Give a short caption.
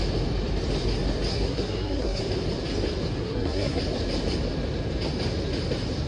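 Freight train rolling through a level crossing. A low steady hum and a thin steady high tone come first.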